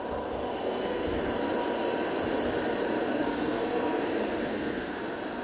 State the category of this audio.
Soundscapes > Urban